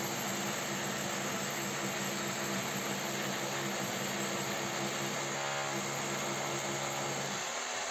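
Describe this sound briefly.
Corded electric drill boring into a plastered wall to fix an air conditioner's mounting plate.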